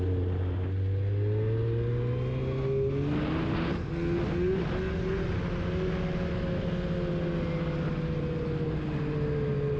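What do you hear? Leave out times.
Arctic Cat snowmobile engine running under way.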